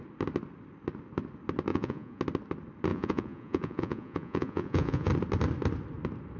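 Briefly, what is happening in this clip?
Fireworks display finale: aerial shells bursting one after another in quick succession.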